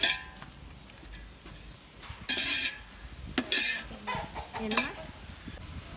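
A metal ladle stirring thick chicken masala in an aluminium pot, in a few scraping strokes against the pot's sides.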